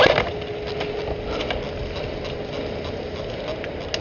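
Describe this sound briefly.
Airsoft electric rifle (KWA G36C) firing bursts on full auto, a rapid clatter of shots. There are five bursts.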